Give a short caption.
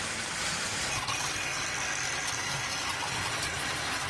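Tri-ang 00 gauge model trains running on the track: the steady whir of the locomotive motors with a continuous rattling clatter from the coaches' original wheels. The noise is typical of these vintage coaches.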